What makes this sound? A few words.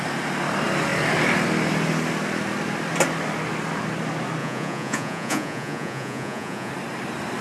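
street traffic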